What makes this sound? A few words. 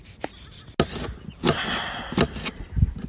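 knife chopping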